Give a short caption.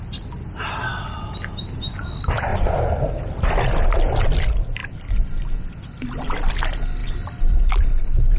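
Kayak paddle strokes splashing and dripping.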